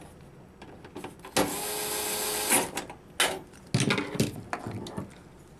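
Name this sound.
cordless screwdriver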